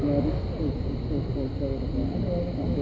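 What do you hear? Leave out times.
Indistinct voices and low chatter echoing in a large indoor arena.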